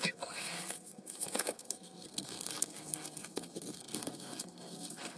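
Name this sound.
small motor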